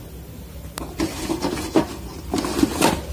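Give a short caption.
Banana leaf rustling and crackling as it is pressed and folded into a metal steamer pot.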